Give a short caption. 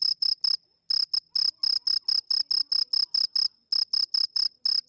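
A cricket chirping: a high, pure note repeated in rapid, even pulses.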